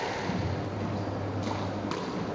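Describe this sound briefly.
Squash ball being struck with a racket and rebounding off the court walls.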